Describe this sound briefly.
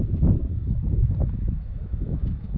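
Wind buffeting the camera's microphone: a gusty low rumble that swells and drops throughout.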